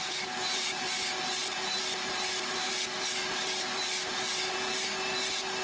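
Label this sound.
circular saw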